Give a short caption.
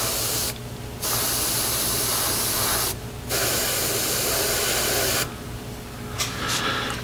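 Airbrush spraying thinned gray paint in light passes.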